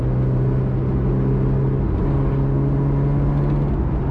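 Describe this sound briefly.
Mazda MX-5 Eunos four-cylinder engine heard from the cockpit under hard track driving.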